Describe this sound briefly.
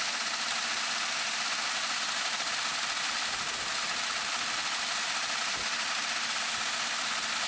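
Metal lathe running steadily while a parting tool cuts grooves in a solid PVC rod, an even mechanical hiss and hum.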